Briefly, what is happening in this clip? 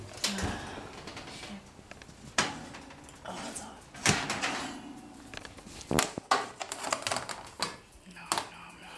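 Several sharp knocks and clatters of a metal baking sheet and oven door being handled, with indistinct voices in the room.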